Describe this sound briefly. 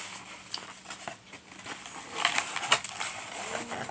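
Cardboard McNuggets box being handled and folded shut by hand.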